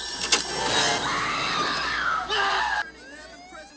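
Film soundtrack: loud shouting of "Sidney, come back! Sidney!", with a sharp bang about half a second in. About three seconds in the sound drops and a rising, siren-like wail begins.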